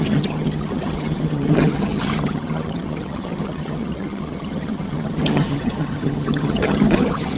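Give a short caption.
Fast river current rushing and rippling close to the microphone, with wind buffeting it now and then and several short sharp splashes or knocks.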